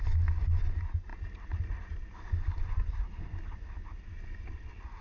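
Rumble of a moving dog sled: runners sliding and bumping over snow, with wind buffeting the action-camera microphone and a few low thumps in the first second.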